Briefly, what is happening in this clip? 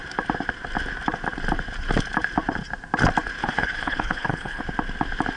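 Mountain bike rolling fast down a rough dirt trail: continuous rattling and clattering of the bike over the bumpy ground, with tyre noise on dirt and a steady high whine underneath.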